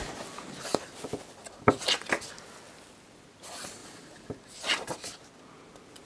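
Pages of a glossy photo booklet being turned by hand: a handful of faint, short paper rustles and light taps with pauses between them.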